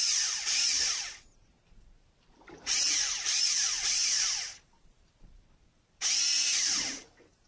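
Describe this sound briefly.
Electric fishing reel's motor winding in line in short bursts.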